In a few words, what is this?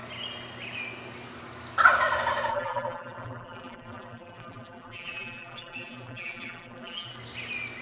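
turkey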